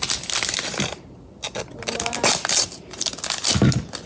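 Plastic wrapping crinkling and rustling by hand as a small packaged toy piece is unwrapped, in two stretches of crackle with a short pause about a second in.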